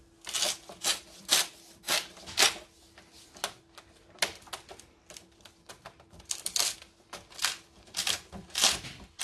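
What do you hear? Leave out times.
Old rubber fridge door gasket being pulled out from behind the plastic door liner, its glued-in bead coming free in a run of irregular sharp clicks and snaps.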